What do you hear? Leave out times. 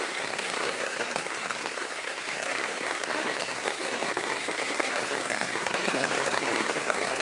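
Rain falling steadily on a muddy lane and puddles, an even hiss that does not let up.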